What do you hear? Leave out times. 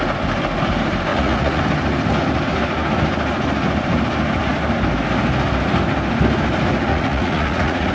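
Steady, unbroken noise of a stone crushing and screening plant running: crushers, vibrating screens and conveyor belts working andesite, with a faint hum under the rumble.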